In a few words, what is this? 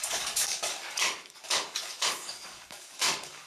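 paintball gun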